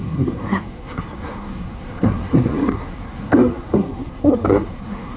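Hollow wooden knocks and clatter as a plywood locker cover and its cleat are handled against a wooden boat's hull: about six short knocks, the loudest in the second half.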